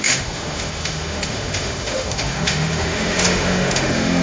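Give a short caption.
Scallion pancakes frying on a flat steel griddle.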